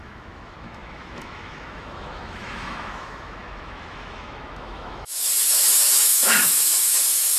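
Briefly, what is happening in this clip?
Steady road noise with vehicles passing several times.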